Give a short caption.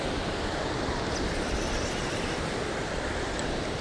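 Steady rush of ocean surf breaking along the beach.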